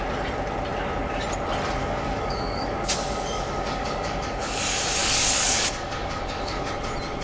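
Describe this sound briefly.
Diesel freight locomotive running slowly past with its covered hopper cars, a steady engine drone and rumble.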